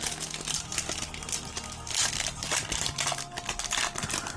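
Plastic wrapper of a trading card pack being torn open and crinkled by hand: a dense, irregular run of crackling rustles with one sharper rip about two seconds in.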